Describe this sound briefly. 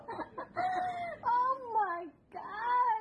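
A 4-month-old baby fussing.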